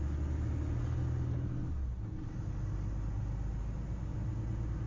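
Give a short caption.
Volvo FM 340 truck's diesel engine pulling under load, heard from inside the cab.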